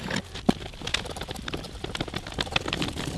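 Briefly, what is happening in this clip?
Hand tap cutting a thread into a metal block held in a vise: faint, irregular small clicks and scraping as the tap turns and the chips break.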